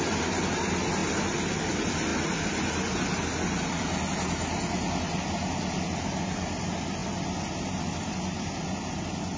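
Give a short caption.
Kartar 4000 combine harvester running under load as it cuts and threshes a mustard crop: a steady, dense engine and machinery drone.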